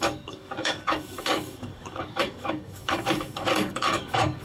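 Light, irregular metal clicks and ticks as a table saw's arbor nut is spun onto the threaded arbor by hand, against the flanged washer and the carbide-tipped blade, the clicks coming a little faster in the second half.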